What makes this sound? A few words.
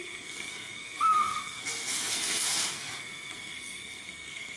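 monkey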